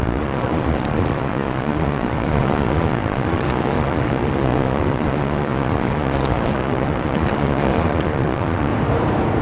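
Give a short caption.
Steady low rumble of a large bulk carrier passing close by under way.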